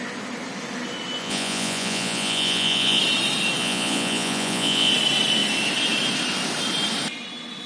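Steady outdoor road-traffic noise, a low rumble with hiss. It grows louder and brighter about one and a half seconds in, then drops back abruptly a couple of seconds before the end.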